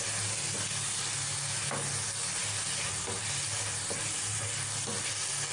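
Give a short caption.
Chopped onions, green chillies and ginger-garlic paste sizzling in hot ghee in a ceramic-coated frying pan while a wooden spatula stirs them, with a few scrapes and knocks of the spatula against the pan.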